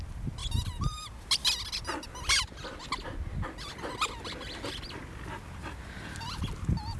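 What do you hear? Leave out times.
Squeaky toy balls for dogs squeaking again and again as dogs chew and bite them: many short, wavering high squeals at irregular intervals, some in quick runs.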